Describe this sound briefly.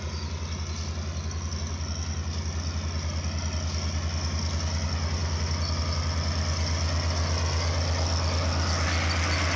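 Tractor engines and a trailed onion harvester working across the field, a steady low drone that grows gradually louder as the machines approach.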